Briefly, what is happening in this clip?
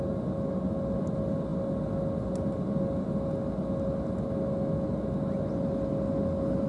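Cabin noise inside an Embraer 190 taxiing after landing: a steady hum from its engines at taxi power and the cabin ventilation, with one clear steady pitched tone running through it.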